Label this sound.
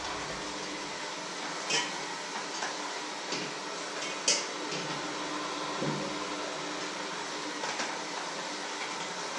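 machine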